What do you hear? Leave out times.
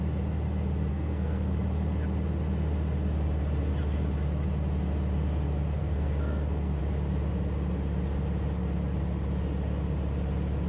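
Light aircraft's piston engine and propeller droning steadily, heard from inside the cockpit along with airflow noise, while landing.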